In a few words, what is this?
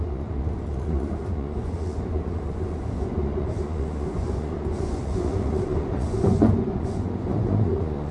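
electric train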